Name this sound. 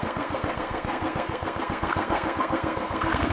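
motorcycle engine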